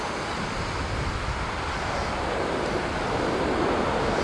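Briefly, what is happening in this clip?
Ocean surf washing onto the beach, swelling and easing as waves break, over a steady low rumble of wind buffeting the microphone.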